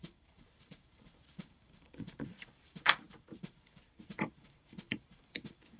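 Craft knife cutting and picking at the stitching of a leather wallet on a wooden board, with the leather pieces being handled: scattered small clicks and scrapes, the sharpest about three seconds in.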